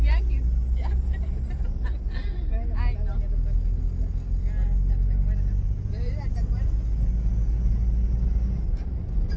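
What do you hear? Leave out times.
Steady low rumble of a bus's engine and running gear, heard from inside the passenger cabin, with people's voices over it.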